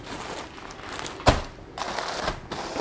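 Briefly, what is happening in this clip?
Packaging crinkling and rustling in irregular bursts as the next bathing suit is handled and taken out.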